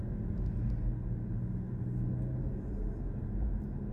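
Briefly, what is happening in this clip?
Road and tyre noise inside the cabin of a BMW i4 M50 electric car driving along: a steady low rumble with no engine note.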